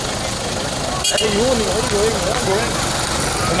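A Toyota SUV's engine running at low speed with steady street rumble, people's voices calling out over it, and a quick run of sharp clicks about a second in.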